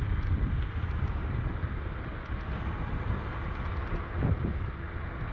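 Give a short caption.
Wind buffeting the microphone, a steady rushing noise over a low rumble.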